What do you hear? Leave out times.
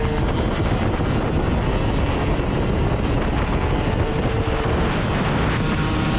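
Two-stroke scooter engine pulling away hard.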